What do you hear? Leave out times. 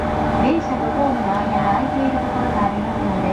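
Steady electrical hum inside an E231-series commuter train car, with people's voices over it.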